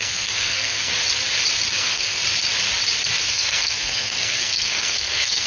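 Small-cut meat and vegetables with browned pasta sautéing in hot oil for a soup: a steady sizzle with small crackles.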